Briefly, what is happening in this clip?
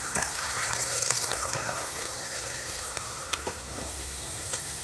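Dried leftover rice grains sizzling in hot oil in a steel karahi as they puff up, with scattered light clicks and scrapes as a wire skimmer stirs and lifts them.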